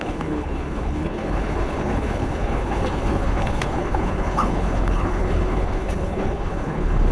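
Iveco Urbanway 12 city bus running: a steady, heavy low rumble with a faint whine that shifts in pitch near the start, a few light clicks, and a slight rise in loudness about seven seconds in.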